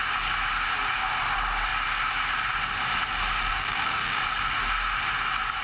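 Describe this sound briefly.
Steady rush of wind and road noise at riding speed, heard from a camera mounted on top of a motorcyclist's helmet.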